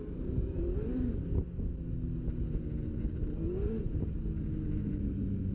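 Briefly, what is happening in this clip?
Honda CB600F Hornet's inline-four engine under way, revving up and easing off again and again as it pulls through the gears, over road and wind noise.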